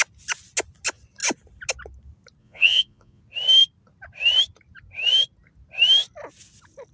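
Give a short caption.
Grey francolin (teetar) calling: a quick run of about eight sharp clicks.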